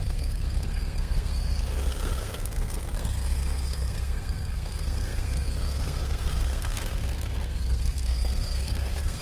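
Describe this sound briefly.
Electric motor and shaft drive of a Tamiya TT-01D radio-controlled drift car whining high and thin, the whine wavering, dipping and breaking off several times as the throttle is worked, over a steady low rumble.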